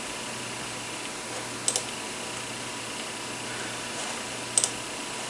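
Computer mouse buttons clicking: four short, sharp clicks, each a quick double tick, about two seconds apart, over a faint steady hum.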